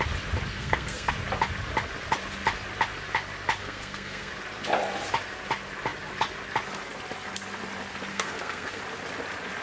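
Sharp, regular knocks, about three a second, pausing a little after four seconds in, then resuming and thinning out, over a steady low hum.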